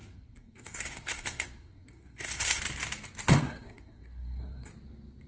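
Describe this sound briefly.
Angstrom Valk 3 Elite M, a magnetic 3x3 speed cube, being turned very fast.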